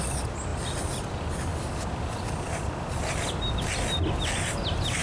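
A gua sha scraper drawn across coconut-oiled skin in short, faint rubbing strokes.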